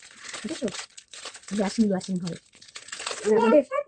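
Plastic chocolate wrapper crinkling in several bursts as it is handled and pulled at, with short bits of a child's and a woman's voice between.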